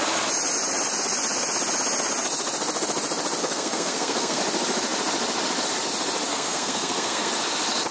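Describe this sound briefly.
Helicopter running on the ground with its rotor turning: a loud, unbroken rush of rotor and engine noise with a thin steady turbine whine over it.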